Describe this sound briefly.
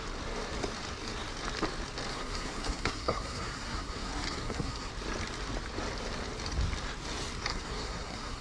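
Mountain bike riding along a dirt forest trail: steady tyre rolling noise on the packed earth.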